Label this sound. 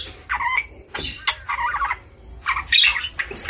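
budgerigar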